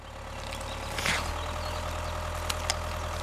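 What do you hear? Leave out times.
An engine running steadily at idle.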